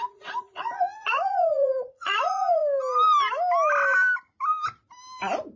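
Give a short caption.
Husky puppy howling: a quick run of short yips.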